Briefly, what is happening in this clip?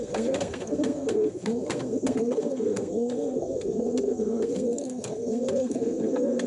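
Male domestic pigeon cooing over and over, a steady run of low rolling coos: a cock calling to his hen.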